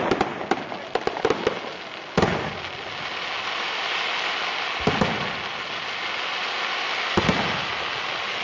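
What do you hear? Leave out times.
Pellicani Fireworks aerial display.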